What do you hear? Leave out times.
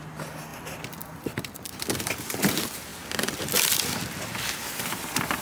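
Plastic bags of bottles and cans rustling and outdoor trash-bin lids being handled, with scattered clicks and knocks.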